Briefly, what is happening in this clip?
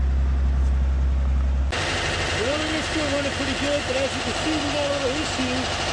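Chevrolet 235 inline-six idling steadily, with a rattle from its valve cover, which is missing its bolts.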